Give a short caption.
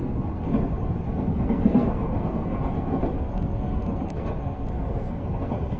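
Electric multiple-unit local train running at speed, heard from inside the passenger car: a steady rolling rumble with scattered clacks of the wheels over rail joints.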